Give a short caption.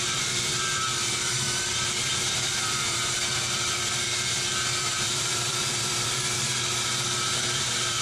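Festool TS75 plunge-cut track saw ripping through a heart pine plank just over two inches thick, with a shop vacuum running on its dust port.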